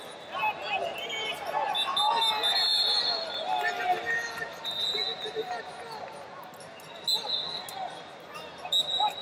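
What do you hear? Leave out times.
Coaches and spectators shouting across a large echoing hall during a wrestling bout, with wrestling shoes squeaking on the mat now and then.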